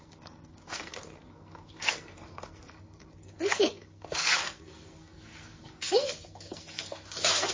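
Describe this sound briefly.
Scratching and rubbing on a round corrugated-cardboard cat scratcher with balls in its circular track, in a series of short scrapes.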